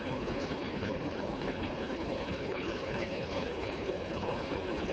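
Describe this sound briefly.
Open-top hopper cars of a CSX freight train rolling past at close range: a loud, steady rumble of steel wheels running on the rails.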